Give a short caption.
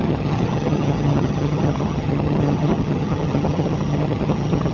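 Steady wind rumbling over the camera microphone on a bicycle coasting downhill at about 30 mph. A faint high-pitched whine comes and goes on top.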